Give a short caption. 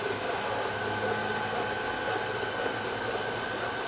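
Robot vacuum cleaner running: a steady whirring hum of its suction fan and brushes, with a thin steady whine.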